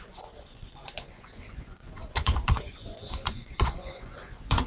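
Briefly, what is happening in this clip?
Computer keyboard keys clacking as a long number is typed, the keystrokes coming in short irregular bursts with brief pauses between them.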